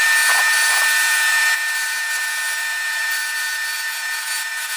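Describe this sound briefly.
Wood shaper's spinning cutter running a steady, thin whine as it cuts tongue-and-groove joints in wooden boards.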